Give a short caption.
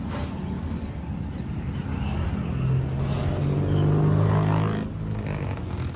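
Motor vehicle engines running in the street, swelling and fading several times as they pass.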